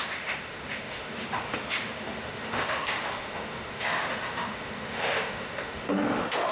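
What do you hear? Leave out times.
A tank-type water heater being shifted across a closet floor.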